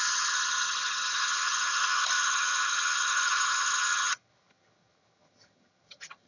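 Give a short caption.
Clicks from the mechanism of a Contax D SLR camera being worked by hand.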